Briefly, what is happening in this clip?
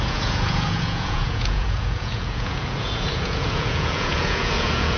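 Steady road-traffic rumble.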